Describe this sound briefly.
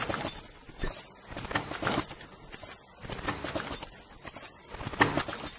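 Automatic face mask ear-loop welding machine running.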